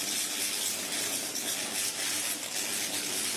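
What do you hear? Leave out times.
Overhead electrical cable short-circuiting and arcing, burning continuously: a loud, steady rushing noise over a low electrical hum, with no separate bangs.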